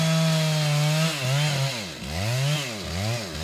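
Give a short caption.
Two-stroke chainsaw cutting into the trunk of a large red oak, its engine speed dipping again and again as the chain bites.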